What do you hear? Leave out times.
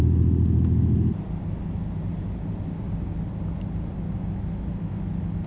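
High-speed passenger ferry engines droning as a ferry runs past, loud, with several steady low tones.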